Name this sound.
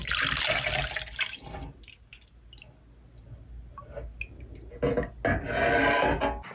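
liquid pouring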